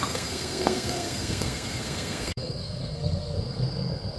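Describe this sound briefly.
Insects chirping in fast, evenly pulsed high trills over an outdoor hiss, the background changing abruptly several times.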